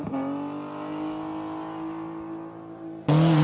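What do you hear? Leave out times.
Rally cars' engines revving hard through hairpin bends, the pitch climbing and dropping again and again with throttle and gear changes, one car after another with abrupt cuts between them. Tyres squeal as the cars slide sideways.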